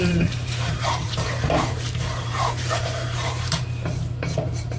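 Wooden spoon stirring linguine and butter in a stainless steel pot, with soft scraping and a few light knocks against the pot, over a steady low hum.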